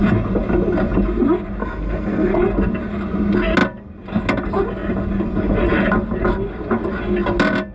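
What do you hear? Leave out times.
Off-road vehicle engine running low and steady while crawling over rocks, with irregular sharp knocks and clunks as the vehicle works over the boulders.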